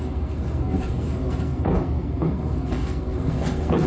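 Two light knocks, about two seconds apart, as a plastic cup and packets are handled and set down on a kitchen countertop.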